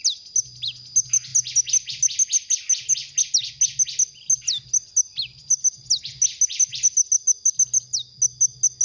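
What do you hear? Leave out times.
Sunbird singing.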